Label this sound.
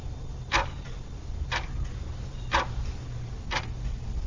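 clock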